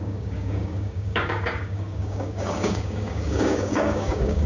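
Steel ladle scraping and knocking against a metal kadhai while stirring thick, reduced milk: several short scrapes starting about a second in.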